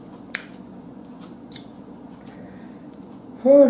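Eating sounds: soft wet mouth noises and a sharp click about half a second in, then near the end a short hummed "mm" that rises and falls in pitch. A steady low hum runs underneath.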